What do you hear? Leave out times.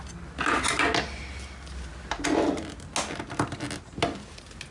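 Hard plastic pen-stand parts clicking and knocking against each other as the pieces are pushed into place to fit the base.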